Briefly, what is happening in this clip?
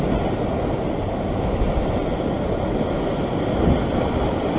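Rough sea surging and breaking over the rock ledge in a steady rush of white water, with wind on the microphone.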